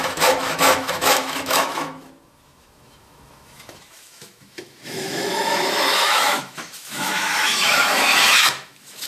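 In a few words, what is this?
hand saw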